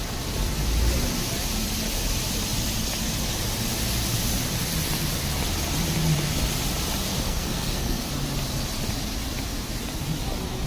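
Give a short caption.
City street ambience.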